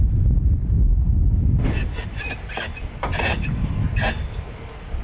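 Low wind rumble on the microphone, then, from about one and a half seconds in, a run of short, irregular scraping and rubbing strokes from hand tools working on the nose landing gear of a Douglas A-26 Invader.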